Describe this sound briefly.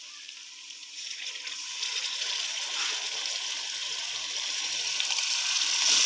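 A wooden pestle pounding garlic and seeds in a clay mortar.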